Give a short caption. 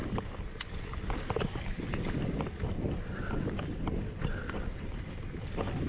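Specialized Kenevo electric mountain bike riding fast down dirt singletrack: steady wind rush on the microphone with tyre noise, and frequent rattles and clicks from the bike over bumps.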